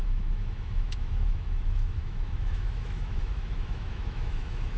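Steady low rumble of an Audi Q7 on the move, road and engine noise, with one short sharp click about a second in.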